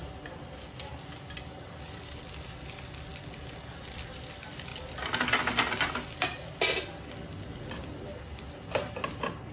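Dumplings frying in oil in a nonstick pan, a steady sizzle. About five seconds in there is a louder stretch of sizzling and scraping as they are moved about with a fork. A couple of clinks follow near the end as a glass lid is set on the pan.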